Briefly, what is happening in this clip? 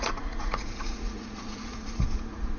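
Fingernails scratching and picking at a paper sticker on a small cardboard box.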